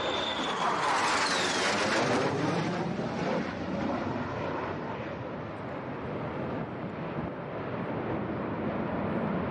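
F/A-18 jet's twin engines as it flies low overhead: a loud roar that peaks about one and a half seconds in, with a whine falling in pitch as the jet passes. A steady rumbling roar goes on after it has passed.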